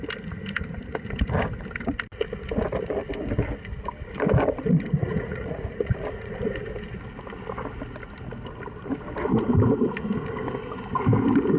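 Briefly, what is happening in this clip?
Underwater sound picked up by a camera below the surface: many scattered clicks and crackles over a steady watery hiss.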